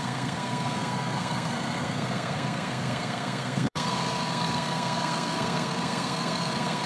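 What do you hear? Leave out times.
Tractor engine running steadily at idle.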